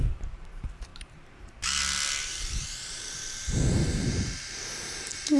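Small battery-powered electric facial-hair trimmer switched on about two seconds in and buzzing steadily. A soft low rumble of handling comes a couple of seconds later.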